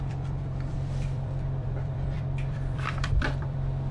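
Light clicks and taps of a pot and utensils being handled on a stovetop, with a few sharper knocks about two and a half seconds in and again near the end, over a steady low hum.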